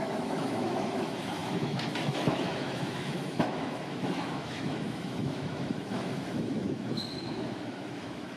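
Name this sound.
tram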